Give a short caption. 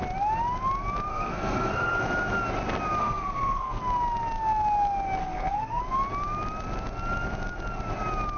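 Fire engine siren on a slow wail: each cycle rises quickly.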